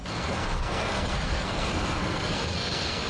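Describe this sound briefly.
Freight train of hopper and tank cars rolling past close by, a steady rumble of steel wheels on the rails.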